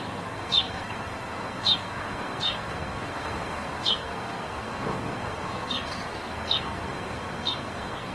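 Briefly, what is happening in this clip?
House sparrow chirping.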